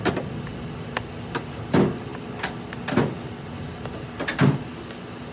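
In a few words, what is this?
screwdriver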